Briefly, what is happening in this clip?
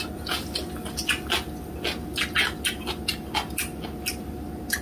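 Spicy bibim naengmyeon (cold noodles) being slurped and chewed close to the microphone: a steady run of short mouth clicks and smacks.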